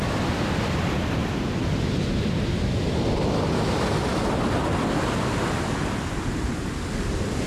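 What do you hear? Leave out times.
Ocean surf breaking and washing up a sand beach, with wind buffeting the microphone.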